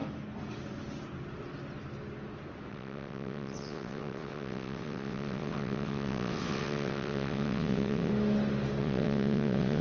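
A large diesel engine running with a steady low hum, growing louder through the second half.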